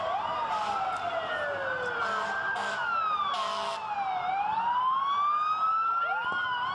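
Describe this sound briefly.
Several emergency vehicle sirens, including fire apparatus, sounding at once and overlapping.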